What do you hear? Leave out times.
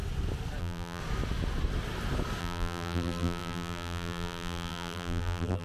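Outdoor street ambience dominated by a steady, fluctuating low rumble of wind on the microphone, with faint voices in the background.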